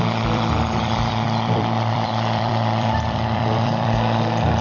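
Large farm tractor's diesel engine running hard at steady revs under heavy load, pulling a weight sled in a tractor pull.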